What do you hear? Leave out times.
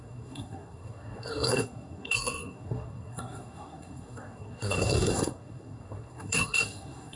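Close-miked chewing and other mouth sounds of someone eating salmon sinigang with a metal spoon, with scattered small clicks.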